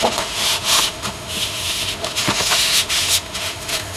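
A Blu-ray disc and cardboard gatefold packaging being handled: a few sharp clicks and a scratchy rubbing of disc against cardboard as the disc is slid back into its cardboard pocket.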